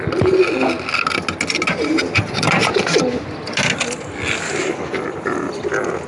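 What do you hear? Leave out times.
Domestic pigeons cooing, among many sharp clicks and knocks.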